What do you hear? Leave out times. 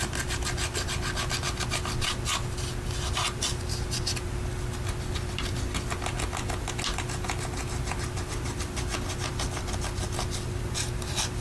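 Tip of small metal scissors scraping and breaking up pressed eyeshadow powder in a plastic palette.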